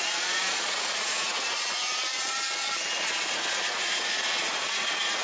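Moped engine running on the road, its pitch rising and falling as the throttle changes, under a strong rush of wind over the microphone.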